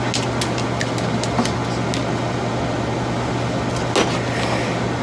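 Steady low hum of room equipment, with a few light clicks in the first couple of seconds and one sharper click about four seconds in.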